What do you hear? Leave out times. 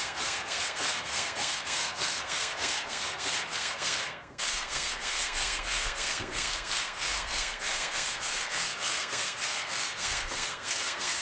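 Hand sanding block rubbing back and forth over an early Ford Bronco's steel hood, block-sanding a satin black guide coat off the primer and filler to show up high and low spots.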